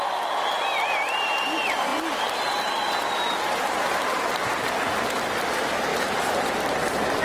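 Arena crowd applauding steadily, with a wavering whistle from the crowd about a second in.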